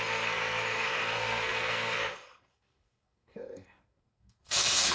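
Handheld electric tire inflator running with a steady motor drone while it pumps up a 20x4.0 fat e-bike tire, stopping about two seconds in once the tire is at about 27.5 psi. Near the end comes a short, loud hiss of air as the hose chuck comes off the tire valve.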